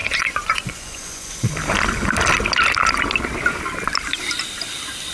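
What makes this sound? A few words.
regulator bubbles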